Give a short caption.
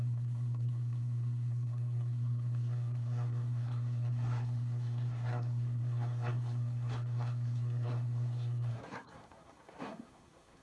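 Maytag top-load washing machine giving a steady low electrical hum.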